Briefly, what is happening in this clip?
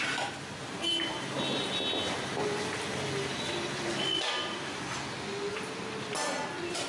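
Slotted steel ladle clinking and knocking against a wide iron kadai and a steel bowl, several separate sharp knocks, as a nest of fried besan sev is lifted out of the frying oil and tipped into the bowl to drain.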